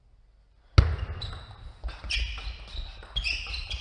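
Table tennis rally: sharp clicks of the celluloid ball off rubber bats and the table, starting after about a second of near silence with one loud knock. High, short shoe squeaks on the sports floor come in among the hits.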